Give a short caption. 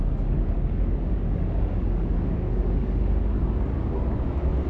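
Steady wind and road noise from riding an e-bike through city traffic, with a low rumble of wind on the microphone and passing vehicles.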